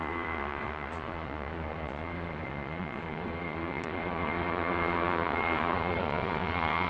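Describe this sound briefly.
Airbus A321-231 jet airliner with IAE V2500 turbofans at take-off thrust on its take-off roll.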